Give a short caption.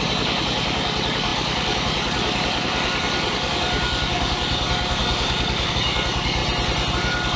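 Band sawmill running and sawing a log of Mindi wood into a board: a loud, steady machine noise with a fast, even pulsing.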